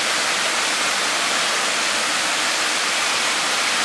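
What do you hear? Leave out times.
Steady, even hiss with no distinct events.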